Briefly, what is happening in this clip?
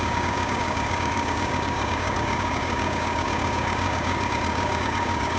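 Band sawmill's pull-start gasoline engine idling steadily, not cutting, with a steady high whine over an even low hum.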